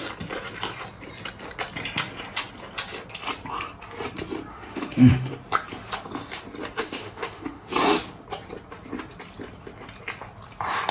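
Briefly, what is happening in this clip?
Close-up eating sounds: chewing and lip-smacking on stir-fried rooster combs and rice, with many small clicks of chopsticks on the bowl.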